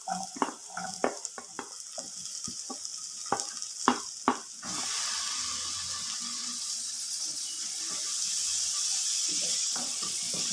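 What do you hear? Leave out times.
Sliced onions, and later shredded cabbage and carrot, sizzling in hot oil in a steel pot while a wooden spatula stirs and knocks against the pan.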